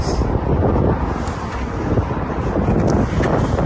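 Wind buffeting a handheld phone microphone outdoors: an uneven low rumble that swells and fades, with no engine running.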